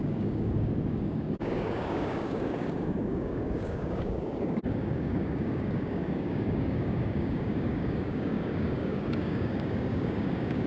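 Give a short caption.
Ocean surf washing and breaking in the shallows, with wind buffeting the microphone: a steady loud rush of noise that changes abruptly a few times.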